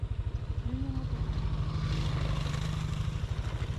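Motorcycle engine running at low speed, heard close up from the bike itself, with an even pulsing exhaust beat. About halfway through, the engine note firms up and a stretch of louder hiss comes in for a second or so, then eases off.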